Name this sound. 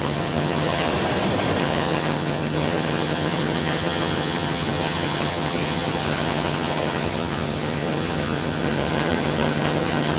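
freight train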